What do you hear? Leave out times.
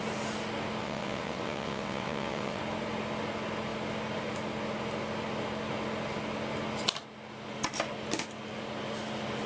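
Steady mechanical hum in the room, with a soldering iron working the pins of an ESP32 module.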